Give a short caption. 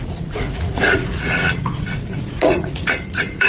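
Drill press bit cutting through a steel hollow tube clamped in a vise.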